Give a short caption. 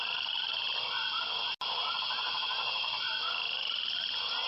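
A night chorus of frogs croaking.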